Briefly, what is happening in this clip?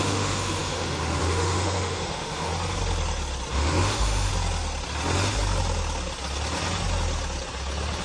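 Hummer truck's engine running while the truck fords a river almost fully submerged, breathing and exhausting through a raised snorkel pipe.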